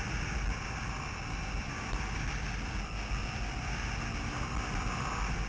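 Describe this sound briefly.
Steady drone of a 50cc motor scooter riding along at speed, with wind rushing over the microphone.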